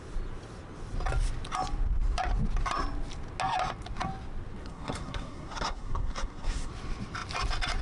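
Irregular knocks and clicks of a center wheel cap being pressed and tapped with a hammer into a trailer's alloy wheel hub, with a low rumble underneath. The cap is too big for the hub and will not seat.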